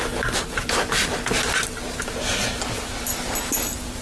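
Crusty loaf of bread being split in two by hand: a run of crackles and snaps from the crust, thickest in the first two seconds, with a few more near the end.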